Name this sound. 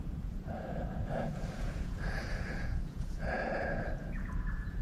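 breathing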